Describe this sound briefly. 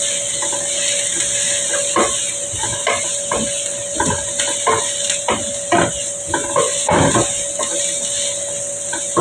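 Diced onion, garlic, green peas and green pepper sizzling in a nonstick pan while a wooden spatula stirs them, knocking and scraping against the pan again and again.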